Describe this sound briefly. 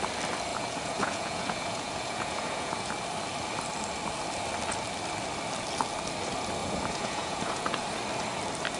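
Chicken, potatoes and carrots simmering in their juices in an open cast-iron Dutch oven over charcoal: a quiet, steady bubbling sizzle with scattered small pops.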